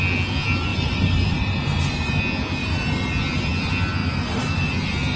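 Electric pet hair clippers running with a steady buzz, shaving a long-haired Persian cat's matted fur around its rear.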